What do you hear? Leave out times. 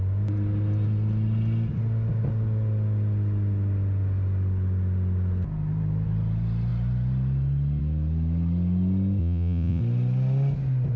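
Turbocharged Honda Civic Si K24 four-cylinder heard from inside the cabin, accelerating hard.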